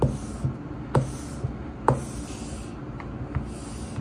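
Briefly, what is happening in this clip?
Soft, rhythmic rubbing of a screen-cleaner pad over a tablet's glass screen.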